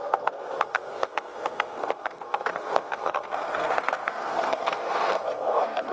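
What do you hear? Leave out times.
Skateboard wheels rolling on concrete, with sharp wooden clacks of the board popping and landing. The sound breaks off abruptly several times between short clips.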